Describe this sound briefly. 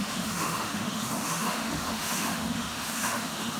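Water from a hose pouring into a plastic bucket, splashing and whipping car-wash shampoo into thick suds.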